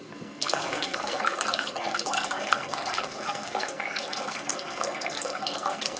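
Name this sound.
water tap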